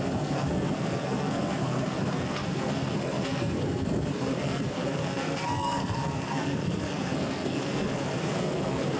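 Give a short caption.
Carpet-washing factory machinery running steadily.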